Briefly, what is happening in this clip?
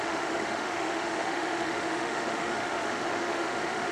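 Leblond Regal 26 x 160 engine lathe running: a steady mechanical hum with a few held tones from the turning spindle and headstock gearing.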